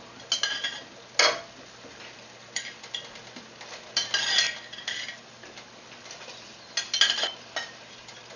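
A perforated spoon scooping paneer cubes out of a glass bowl and tipping them into a pot of simmering gravy: about five short clinks and scrapes of the spoon against the bowl and the pot.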